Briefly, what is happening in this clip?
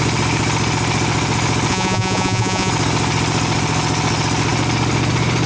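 Large sawmill band saw running steadily as its blade rips lengthwise through a teak log.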